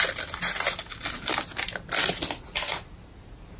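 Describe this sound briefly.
Plastic bag crinkling and rustling as it is handled.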